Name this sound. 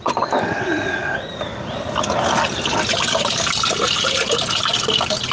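liquid dripping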